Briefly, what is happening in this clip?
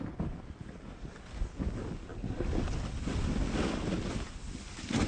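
Wind buffeting the microphone over the hiss of a snowboard sliding and spraying through powder snow.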